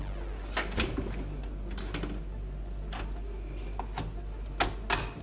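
Scattered clicks and knocks of metal and plastic as an Inno3D GTX 1650 Super graphics card is handled and pressed into a PC case's PCIe slot, the two loudest a little after four and a half seconds in. A steady low hum runs underneath.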